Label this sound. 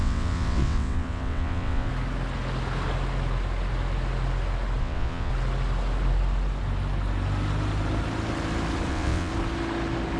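boat motor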